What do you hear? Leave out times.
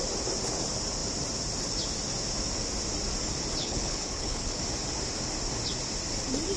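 A steady, high-pitched buzz of a summer cicada chorus.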